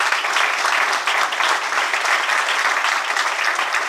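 Audience applauding: many hands clapping together in a dense, steady wash.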